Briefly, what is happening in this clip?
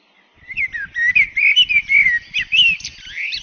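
A songbird singing in two bouts of high chirps and whistled notes with a pause between.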